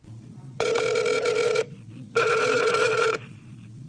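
Ringback tone of an outgoing call heard through a smartphone's speakerphone: two warbling rings, each about a second long, with a short pause between them.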